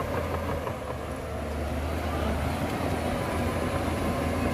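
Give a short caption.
Shantui crawler bulldozer's diesel engine running steadily under load as the dozer pushes soil with its blade.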